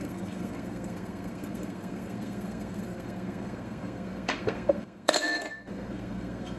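A ripple-textured drinking glass clinking against the countertop with a brief ring, after a few lighter knocks, about five seconds in, over a steady low hum.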